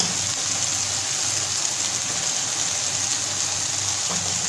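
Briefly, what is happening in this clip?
Diced tomato, carrot and onion sizzling in oil in a frying pan while being stirred with a plastic spatula: a steady frying hiss.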